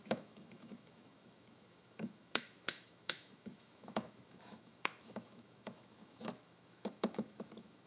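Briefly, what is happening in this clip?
A small hose clamp being worked onto a 3/16-inch rubber fuel hose by hand with a small tool.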